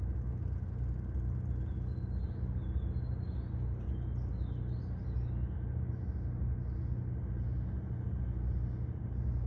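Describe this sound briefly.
Steady low engine rumble from motor traffic, with faint, short, high chirps now and then.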